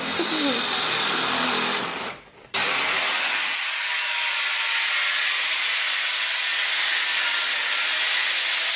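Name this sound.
angle grinder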